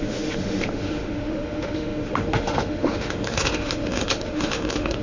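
Trading cards being handled: light clicks and taps of card on card and plastic, coming thicker from about two and a half seconds in, over a low steady hum.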